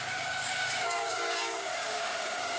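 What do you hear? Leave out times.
Diesel freight locomotive sounding its multi-note air horn as it approaches and passes: two long blasts and a brief third. Under the horn, the engine rumbles and the wheels of a double-stack container train click over the rails.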